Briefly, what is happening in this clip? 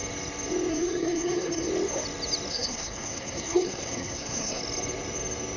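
Night chorus of crickets and other insects at a waterhole, trilling steadily with very fast pulses.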